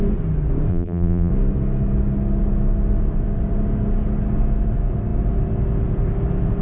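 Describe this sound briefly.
Suzuki Eeco's 1.2-litre four-cylinder petrol engine pulling the van along the road, its note steady over a constant low road rumble.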